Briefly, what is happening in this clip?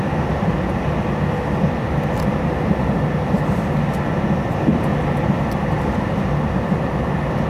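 JR Hokkaido 789 series electric train running at speed, heard from inside the passenger car: a steady rumble of wheels on rail with a steady high hum above it.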